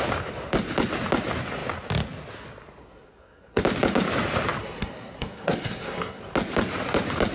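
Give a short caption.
Röder Feuerwerk "Jubelbox" fireworks firing in volleys.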